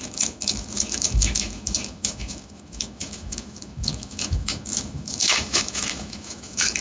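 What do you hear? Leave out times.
Hand-applied wrapping being peeled and torn off a bottle of fountain pen ink.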